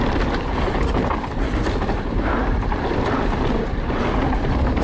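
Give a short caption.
Mountain bike ridden down a rough trail: a continuous rolling rumble of tyres over dirt and rocks, peppered with small clatters and knocks as the bike takes bumps, with wind noise on the microphone.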